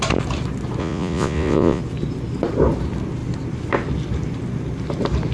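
Fillet knife cutting and tapping against a plastic cutting board while gloved hands trim pin bones from a crappie fillet: a few scattered sharp clicks and soft wet taps.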